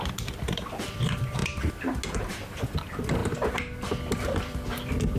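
A screwdriver working at the end cap of an old Lewmar windlass electric motor: irregular small metal clicks, taps and scrapes against the housing.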